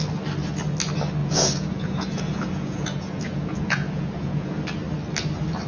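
Eating at the table: scattered wet mouth clicks and lip smacks from chewing burritos, a few small taps, over a steady low hum.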